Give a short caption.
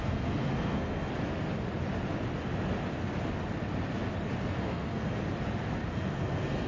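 Wind rushing over the microphone with road and engine noise from a motorcycle riding at speed, a steady roar with no rise or fall.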